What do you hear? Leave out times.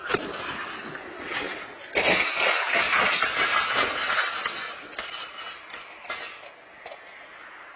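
Car collision on a street.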